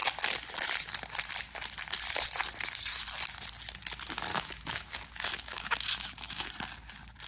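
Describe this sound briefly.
Foil wrapper of a Topps Chrome trading-card pack crinkling and tearing as it is handled and ripped open.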